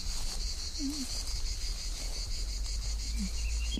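Insects trilling in a steady, pulsing high chorus over a low steady rumble; a bird chirps several times near the end.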